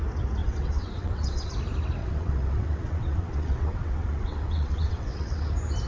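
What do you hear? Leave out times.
Small birds chirping and trilling in short rapid bursts several times, over a steady low background rumble.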